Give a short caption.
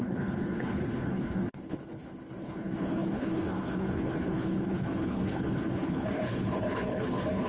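CNC vertical lathe turning a large SS450 steel separator drum, the insert cutting the rim: a steady, loud machine hum with a few held tones.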